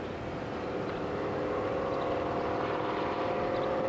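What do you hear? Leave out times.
Class 55 Deltic diesel locomotive pulling a train under power, its Napier Deltic two-stroke engines making a steady, multi-toned engine sound that grows louder as it approaches.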